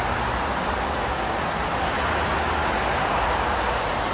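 Steady outdoor ambience: an even hiss over a low rumble, with short runs of faint, high, quick chirps now and then.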